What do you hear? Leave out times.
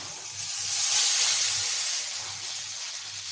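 Grilled tomato halves in olive oil sizzling and hissing on a hot oven tray as it comes out of the oven.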